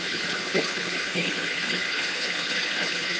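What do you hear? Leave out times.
Narrow-gauge steam tank locomotive Lyd pulling away slowly with its coaches: a steady steam hiss with a few metallic knocks from the running gear and wheels on the track.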